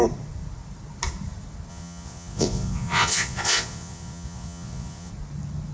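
A Pebble smartwatch's vibration motor buzzes once, briefly, against a wooden desk as a notification arrives. Then come a few sharp clicks and knocks, the loudest near the middle, as the watch is picked up and handled.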